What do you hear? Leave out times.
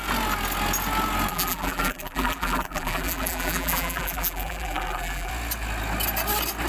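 Mini crawler bulldozer's engine running steadily under load while it pushes soil, with a whine that wavers in pitch.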